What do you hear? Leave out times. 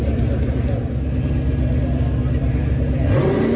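A Ford Mustang drag car's engine holding a loud, steady rumble through its burnout and staging.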